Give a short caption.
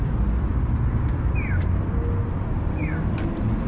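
City street traffic: a steady wash of passing cars and trucks.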